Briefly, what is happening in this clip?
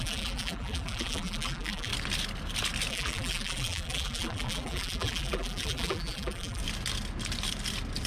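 Water splashing and lapping at a small fishing boat's side over a steady low rumble, with a scatter of sharp crackling clicks.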